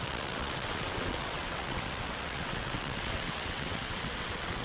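Ocean surf washing onto a sandy beach, mixed with steady wind buffeting the microphone.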